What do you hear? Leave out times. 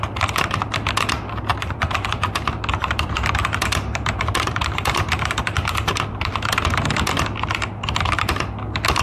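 Fast, continuous touch-typing on a CPSTECH CT980 96% mechanical keyboard with linear red switches: a steady stream of keystroke clacks. The stabilized larger keys are clearly heard over the quieter switches.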